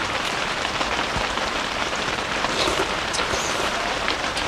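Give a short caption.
Steady rain falling on a one-touch camping tent, with many separate drops ticking on the fabric and clear window panels.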